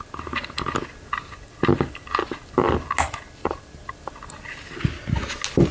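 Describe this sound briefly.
Small clicks and rubs of a lavalier microphone's threaded 3.5 mm plug being pushed into a Comica wireless transmitter and its locking collar screwed down, with handling of the transmitter.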